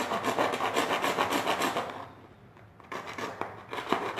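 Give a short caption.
Thin blade sawing back and forth into a PVC pipe, cutting a slot: a rapid rasping of many short strokes.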